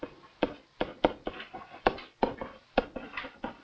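Pen tapping and scraping on an interactive whiteboard while a chemical equation is handwritten: a string of short, sharp taps at uneven spacing, about two to three a second.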